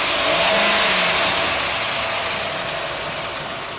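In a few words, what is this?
truck engine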